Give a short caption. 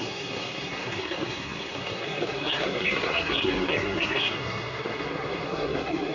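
Common bulbul chirping.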